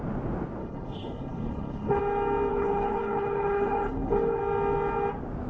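A vehicle horn sounds twice, a long blast of about two seconds and then a shorter one of about a second, over the steady engine and road noise of a motorcycle riding along.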